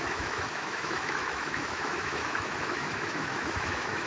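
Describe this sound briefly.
Small creek flowing, a steady rush of running water.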